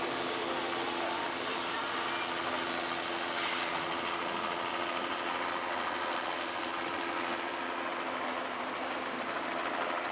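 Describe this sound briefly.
Steam locomotive working a passenger train past at close range: a steady, continuous mix of exhaust and steam noise.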